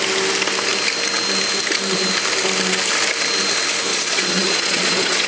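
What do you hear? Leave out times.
Insignia bagless upright vacuum cleaner running steadily while sucking sand up from a rug, its motor noise carrying a steady high whine.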